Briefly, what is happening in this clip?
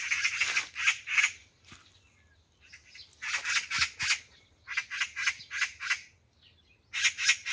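Oriental magpies giving harsh alarm chatter.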